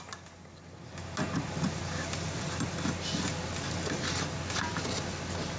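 A few light clicks and taps from hands handling the wires and metal terminal plates inside an electric water heater's thermostat compartment, the sharpest about one and a half seconds in and again near five seconds.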